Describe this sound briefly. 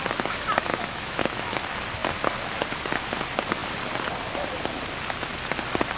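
Heavy rain falling onto a flooded street: a steady hiss of rain on standing water, with many sharp drop impacts close by.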